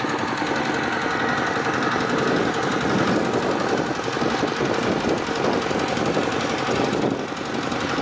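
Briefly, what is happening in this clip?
The single-cylinder diesel engine of a two-wheel walking tractor running under way, with a fast steady pulse.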